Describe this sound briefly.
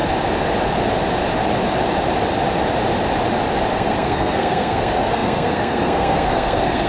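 Steady rushing of fast river water pouring through a spillway, an even roar that holds unchanged throughout.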